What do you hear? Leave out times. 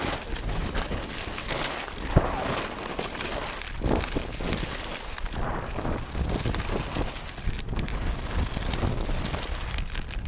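Wind buffeting the microphone of a skier moving downhill, a steady rumbling rush, with the hiss and scrape of skis on packed snow rising now and then through the turns.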